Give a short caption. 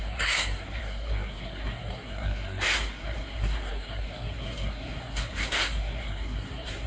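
A handful of short hissing or rustling strokes, about five, from someone handling things by hand, over a steady low hum.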